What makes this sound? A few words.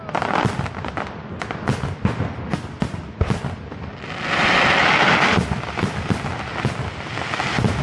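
fireworks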